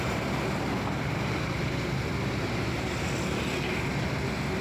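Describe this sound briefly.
CAT 320D hydraulic excavator's six-cylinder diesel engine running steadily under work. Road vehicles pass close by several times.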